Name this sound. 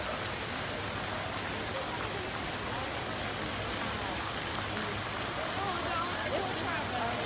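fountain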